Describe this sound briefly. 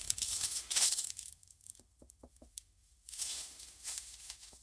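Fingers knocking and flicking on watermelons to test their ripeness.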